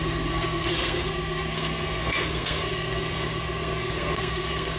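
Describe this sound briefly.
Cardboard box and foam packing being handled while a 3D printer is unboxed.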